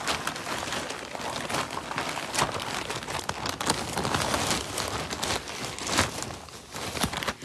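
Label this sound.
plastic bag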